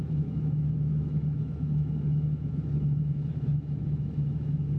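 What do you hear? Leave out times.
Propeller airliner's engines and propellers droning steadily inside the cabin during the landing approach: a constant low hum with a faint steady high whine over it.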